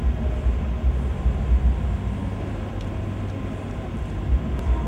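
Outdoor urban background noise: a steady low rumble that swells and eases in gusts.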